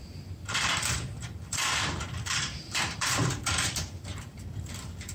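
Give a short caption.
Hand-held wire strippers snipping through the thin lamp-holder wires of a fluorescent light fixture, with the wires rustling and scraping against the sheet-metal housing.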